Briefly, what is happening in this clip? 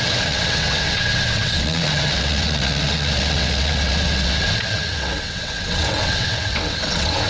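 Jeep Wrangler YJ rock crawler's engine running at low revs, rising and falling in steps as the Jeep crawls down a steep rock ledge.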